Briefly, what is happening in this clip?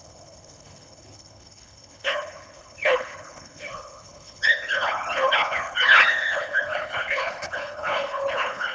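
A pack of young beagles baying while running a rabbit on scent.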